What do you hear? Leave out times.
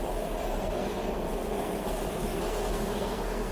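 SEPTA Market-Frankford Line elevated train pulling out of the station, its motor whine rising in pitch over a loud rumble of wheels on the track.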